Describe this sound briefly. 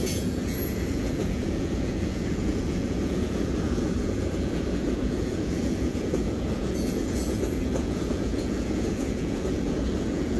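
Union Pacific freight train's cars rolling past, a steady loud rumble and clatter of steel wheels on rail.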